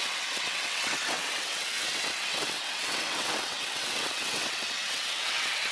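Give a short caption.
ICEsonic Mighty E dry ice blaster's nozzle blasting dry ice with compressed air onto machinery, a loud, steady hiss.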